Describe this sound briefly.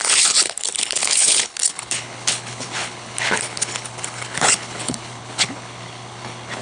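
A foil booster-pack wrapper being torn open and crinkled.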